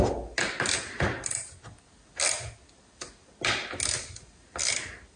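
Hand ratchet clicking in short, irregular spells as the chainsaw's handle bolts are snugged up by hand to check their tightness, with light knocks of tool on metal and plastic.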